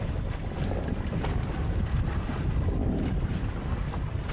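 Wind rumbling on the microphone over the wash of sea waves around a small boat.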